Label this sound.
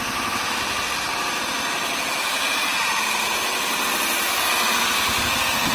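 jet turbine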